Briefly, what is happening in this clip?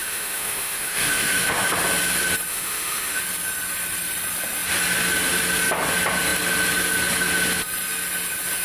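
Sawmill band saw running with a steady whine, cutting lengthwise through large wooden planks in repeated passes, with several short, quieter spells between cuts.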